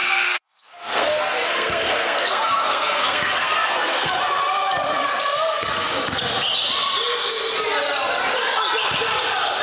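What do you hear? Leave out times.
A basketball bouncing on a gym floor during play, among the voices of players and spectators, echoing in a large hall.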